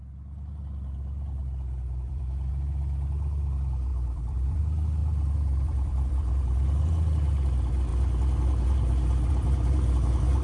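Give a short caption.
Twin-turbo Chevrolet Silverado pickup doing a burnout on drag slicks.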